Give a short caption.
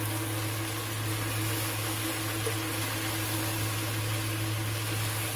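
Chicken feet sizzling steadily in a pan as adobo cooks, with a few sharp clicks of a utensil against the pan.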